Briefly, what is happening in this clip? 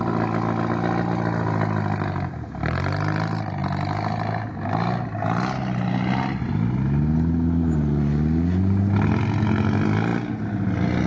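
GAZ-63 truck engine revving under load in deep mud, its pitch rising and falling again and again.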